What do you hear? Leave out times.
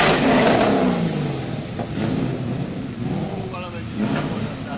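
Drift cars revving their engines hard as they pull away one after another.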